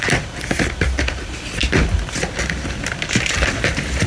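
Hands handling a cardboard doll box and its packaging: a few sharp taps and clicks, the loudest just after the start and around two seconds in, with faint rustling between.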